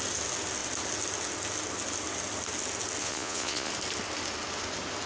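Adai dosa batter sizzling steadily in coconut oil on an iron tawa, with a few faint clicks of the steel ladle against the pan as the batter is spread.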